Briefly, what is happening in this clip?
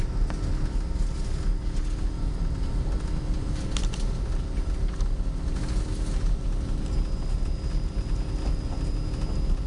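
Inside the cabin of a Singapore Airlines Airbus A380, the loud steady rumble of its Rolls-Royce Trent 900 jet engines and the wheels rolling along the runway, with a faint steady engine hum over it.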